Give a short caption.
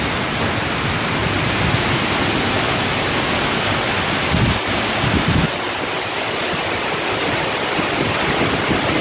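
Heavy thunderstorm downpour: a steady, loud hiss of rain, with a few brief gusts of wind buffeting the microphone.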